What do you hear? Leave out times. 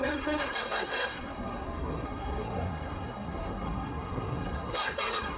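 Heavy truck diesel engines rumbling as the trucks drive off, with five blasts of truck horns, each a chord of several tones.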